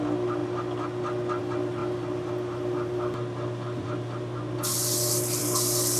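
Factory machinery in a vinyl record pressing plant: a steady low hum with a light ticking about three times a second. About four and a half seconds in, a strong hiss starts suddenly and keeps going.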